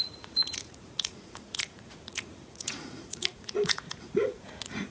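Two-week-old basset hound puppy making wet mouth-smacking clicks while held up, with a couple of short, faint squeaks about four seconds in.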